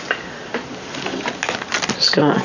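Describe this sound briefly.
Tarot cards being handled and slid over a cloth-covered table as a card is picked from a fanned-out deck: a scattering of soft clicks and rustles.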